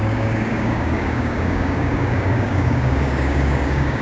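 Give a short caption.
Steady street traffic noise.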